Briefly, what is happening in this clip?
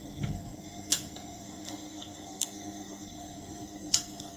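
Mouth sounds of a person eating roti with chicken curry: scattered sharp wet clicks and smacks of chewing, irregularly spaced, over a faint steady background hum.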